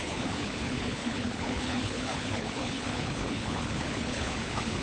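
Broad-gauge passenger train running at speed, heard from a carriage window: a loud, steady rumble of the wheels on the rails.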